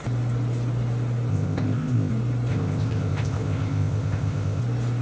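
A steady low hum with a faint hiss over it. The hum holds level throughout.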